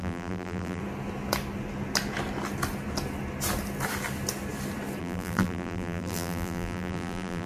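Eating sounds of sweet potato being chewed and bitten: scattered wet mouth clicks and smacks, a few per second at most, over a steady low hum.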